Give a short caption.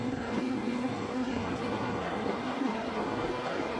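EU07 electric locomotive pulling a passenger train away from a station.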